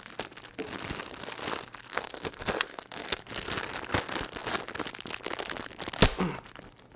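Green floral tape crinkling and crackling as it is pulled off the roll and wrapped around a wire ring, a dense run of small crackles with one sharper snap about five and a half seconds in.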